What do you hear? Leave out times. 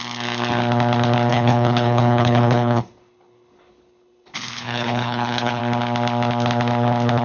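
High-voltage arcs from two microwave oven transformers in series with resonant capacitors, drawn out between arcing sticks, giving a loud, deep mains buzz.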